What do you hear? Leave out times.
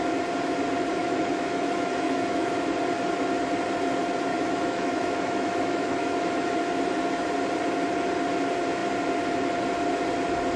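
Homemade foundry furnace firing while melting cast iron: the steady rushing noise of its burner and air blower, with a constant whine over it.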